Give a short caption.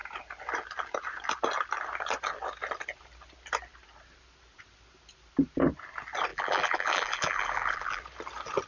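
Foil tea bags and a plastic wrapper crinkling and rustling as they are handled, with scissors snipping the plastic, in irregular bursts.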